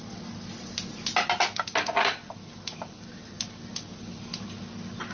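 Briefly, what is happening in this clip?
Mustard seeds popping in hot oil in a nonstick frying pan as they start to splutter. Scattered sharp pops come through.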